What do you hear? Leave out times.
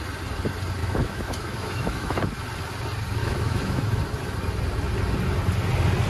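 Motorcycle tricycle's engine running with road noise, heard from inside its sidecar while riding.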